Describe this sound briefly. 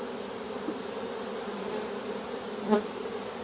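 Honeybee colony humming steadily from an opened hive.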